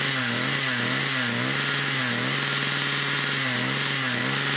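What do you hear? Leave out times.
111 cc chainsaw power head driving a log winch at high speed under load.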